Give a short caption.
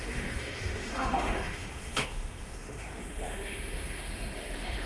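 Outdoor background of people talking at a distance over a steady low rumble.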